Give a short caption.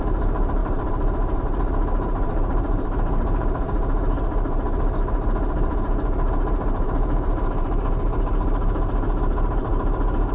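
Jenbach DM100 narrow-gauge diesel locomotive idling steadily.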